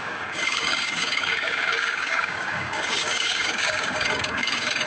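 Wood lathe spinning a cylindrical wooden blank while a hand-held turning chisel cuts into it, giving a continuous hissing, scraping cut with the lathe running under it. The cutting drops away briefly at the start and again about five seconds in, as the tool comes off the wood.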